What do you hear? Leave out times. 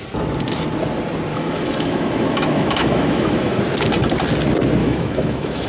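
Jeep running slowly over a rough, muddy trail, heard from inside the cab.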